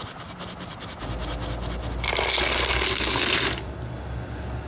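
Chopped walnuts and chocolate chips tumbling into a stainless steel mixing bowl: a crisp, crunchy rattle lasting about a second and a half, starting about two seconds in.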